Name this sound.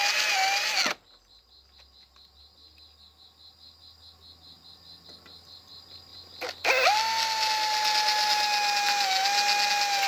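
cordless drill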